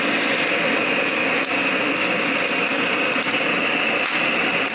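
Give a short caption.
Gas burner of a hand-cranked drum corn roaster running with a steady rushing flame noise, with a few light clicks.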